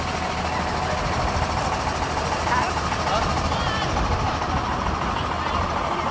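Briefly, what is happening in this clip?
Outdoor street ambience.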